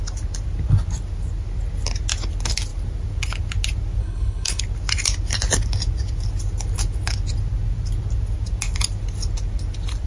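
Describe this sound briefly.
Small hard-plastic toy parts clicking and tapping as fingers handle them and snap white sign pieces into a green plastic stand. Scattered light clicks.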